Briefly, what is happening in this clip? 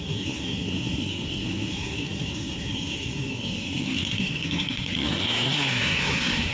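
Two-stroke chainsaw revving briefly.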